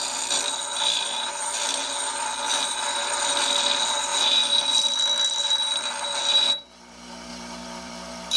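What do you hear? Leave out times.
Bench grinder running with a steady pitched whine as an old steel axe head is pressed against the wheel.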